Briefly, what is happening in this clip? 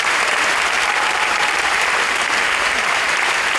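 Theatre audience applauding steadily, a dense, even clapping that holds at the same level throughout.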